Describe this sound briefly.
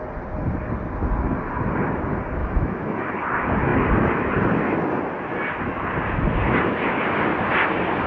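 Jet airliner on landing approach flying past.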